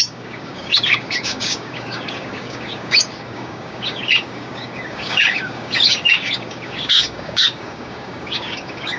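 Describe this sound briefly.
Pet budgerigars chirping and chattering: many short, high calls coming in clusters all through, with brief gaps between them.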